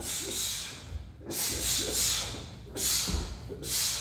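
A martial artist's sharp hissing exhalations through the teeth, four of them about a second apart, one with each strike and step of a double kick combination.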